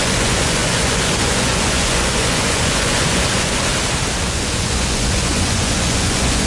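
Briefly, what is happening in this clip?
Chagrin Falls in flood after heavy rainfall.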